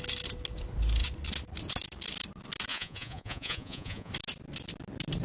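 Tent poles clattering and clicking against one another as a loose bundle of them, with metal ferrules, is handled and sorted: a busy run of irregular clacks and rattles.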